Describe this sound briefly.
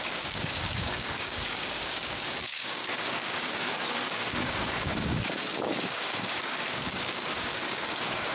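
Heavy rain falling steadily, a dense even hiss of drops.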